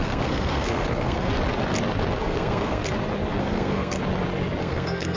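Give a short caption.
Motor scooter engine running steadily while under way, with wind noise on the microphone.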